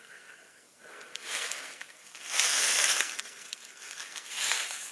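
Dry rustling noise in three swells, the loudest about two and a half seconds in, with a short click at the very end.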